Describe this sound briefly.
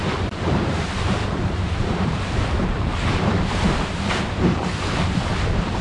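Motorboat under way: a steady low engine hum under the rush of water and wind buffeting the microphone.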